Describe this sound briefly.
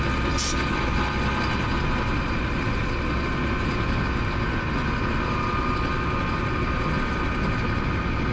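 Chenglong heavy truck's diesel engine and road noise heard from inside the cab while cruising on the highway.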